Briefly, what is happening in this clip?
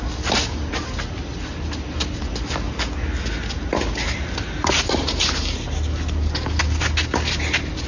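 Tennis ball struck back and forth by racquets in a rally on a clay court.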